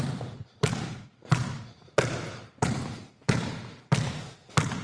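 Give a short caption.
Basketball being dribbled on a hard court floor.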